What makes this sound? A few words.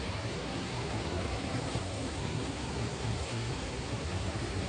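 stream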